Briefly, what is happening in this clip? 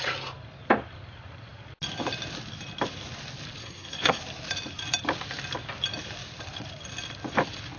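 A few scattered clicks.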